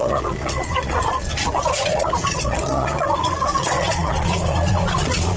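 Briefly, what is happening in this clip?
A flock of caged laying hens clucking continuously, many birds calling over one another, with scattered light clicks and taps among them.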